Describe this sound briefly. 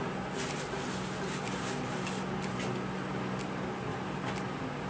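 Hands pressing and smoothing wet cement over a plastic-covered mould, with the plastic sheeting rustling and scattered short clicks and taps. A steady low hum runs underneath.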